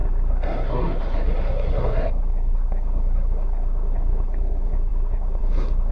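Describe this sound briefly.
Car engine and road rumble heard from inside the cabin.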